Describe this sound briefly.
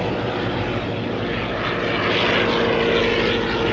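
Fokker Dr.I triplane's engine and propeller during a low pass.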